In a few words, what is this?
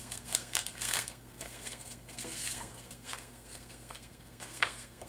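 paper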